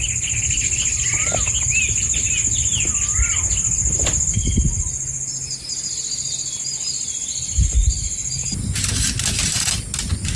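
Forest ambience: a steady high-pitched insect drone with birds calling in short warbling notes. About eight seconds in, the drone stops and a run of quick crackling clicks and rustles takes over.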